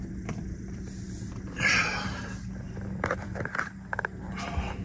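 Handling noises inside a car cabin: a brief rustle about two seconds in, then a few short sharp clicks, over a steady low hum.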